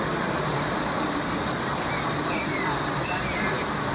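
Steady background hubbub of a crowded exhibition hall, with faint distant chatter.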